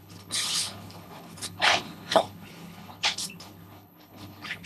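Pages of a large paper sketchbook being handled and turned, a few short rustles and brushing sounds of hand on paper.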